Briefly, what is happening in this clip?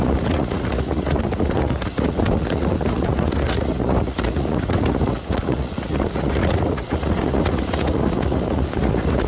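Wind buffeting the microphone aboard a moving passenger train, over the steady running rumble of the train.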